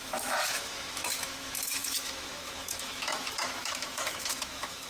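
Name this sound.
hand tools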